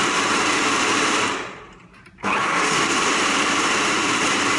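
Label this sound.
blender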